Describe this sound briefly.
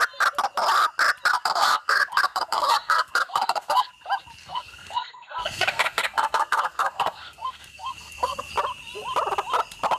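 White-breasted waterhen calls.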